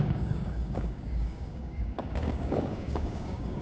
George St, Flushing, NY, USA - Ridgewood neighborhood celebrating the 4th of July.
Ridgewood neighborhood celebrating the 4th of July.
New York, USA, 4 July 2019